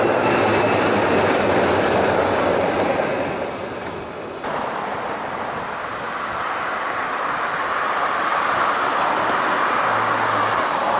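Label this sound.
tram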